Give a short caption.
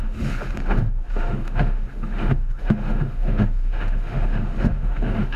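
Water rushing and splashing along the hull of an Optimist sailing dinghy as it sails through chop, with irregular slaps of waves against the hull and wind buffeting the microphone.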